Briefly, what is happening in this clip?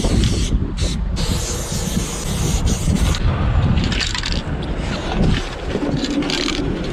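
Aerosol spray-paint cans hissing in bursts of varying length, stopping briefly between strokes, over a low rumble.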